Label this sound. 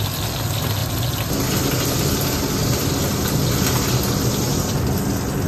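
background noise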